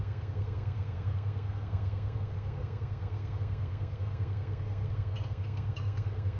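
Steady low hum from a running kitchen appliance. A few light clinks of a small cup against a wok come about five and a half seconds in.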